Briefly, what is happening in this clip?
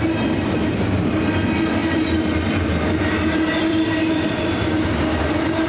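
Double-stack intermodal freight cars rolling past close by at a steady speed. The wheels run on the rails with a steady whining tone over the rolling noise.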